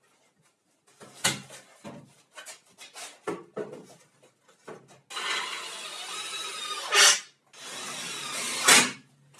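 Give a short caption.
Pine battens being slid against each other and knocked into place while a wooden frame is assembled: stretches of wood rubbing on wood, each ending in a sharp knock, with small clicks and taps between.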